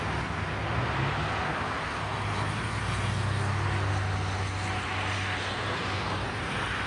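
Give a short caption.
Boeing 737-800 jet engines on final approach, heard from a distance as a steady rumble.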